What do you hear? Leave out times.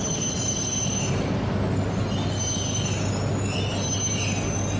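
E5 series Shinkansen creeping slowly along the platform toward a waiting E3 series set to couple.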